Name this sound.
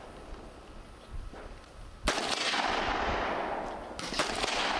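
rifle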